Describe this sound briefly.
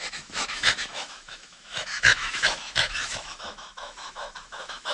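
French bulldog panting hard in irregular bursts while playing with a rubber chew toy.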